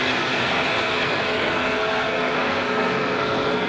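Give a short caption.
Tractor engine running steadily under an even hiss, with no change in pitch or level.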